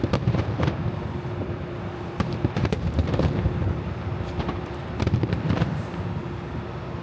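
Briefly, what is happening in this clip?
Japanese star mine fireworks barrage: volleys of aerial shells bursting.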